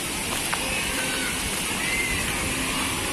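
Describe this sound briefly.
Steady outdoor background hiss around a water park pool, with a few faint short high calls rising and falling through it.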